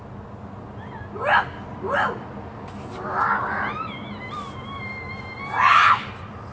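Children yipping and whining like puppies: a few short high yips, a drawn-out wavering whine about three and a half seconds in, and a louder yelp near the end.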